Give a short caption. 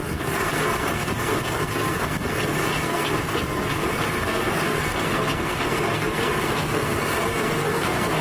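Metal lathe running steadily while turning a steel part for a hydraulic cylinder: a constant machine hum with several steady higher tones.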